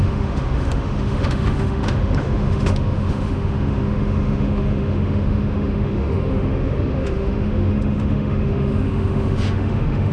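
Case IH Magnum tractor's diesel engine running steadily at low revs, heard from inside the cab as the tractor moves off slowly with the disc harrow lifted. Scattered light clicks and rattles sound over the engine.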